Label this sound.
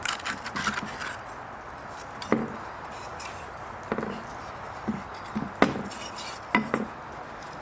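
metal parts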